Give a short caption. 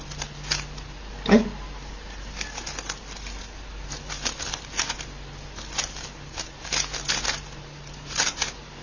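A 3x3 speed cube being turned rapidly in a timed solve: fast, irregular plastic clicks and clacks as the layers snap round.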